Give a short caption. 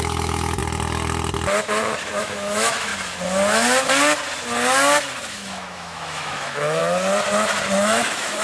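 Mazda RX-7 twin-rotor engine idling steadily through its exhaust.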